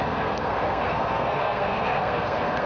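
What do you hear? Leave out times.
Leyland Titan PD2 double-decker bus's six-cylinder diesel engine running steadily under way, heard on board, with a few light rattles from the body.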